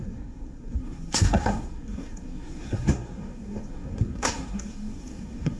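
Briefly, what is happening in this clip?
Scattered knocks and thuds over a steady low hum.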